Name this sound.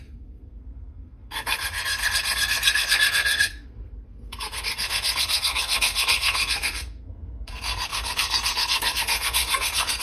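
metal file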